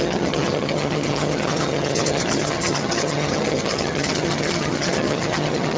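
A garden-scale live-steam tank locomotive and its train of small coaches running past close by, with a rapid clicking from the train that is densest midway, over a steady hall background.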